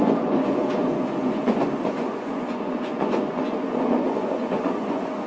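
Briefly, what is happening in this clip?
Running sound from inside a Fukuoka City Subway 2000-series electric train car.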